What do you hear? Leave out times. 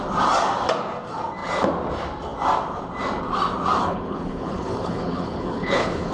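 Three-pound beetleweight combat robots fighting in an enclosed arena: a steady mechanical rumble under many irregular sharp knocks and clattering impacts.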